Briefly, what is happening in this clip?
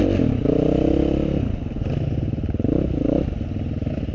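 Off-road motorcycle being ridden, its engine revs rising and falling again and again with the throttle and gear changes.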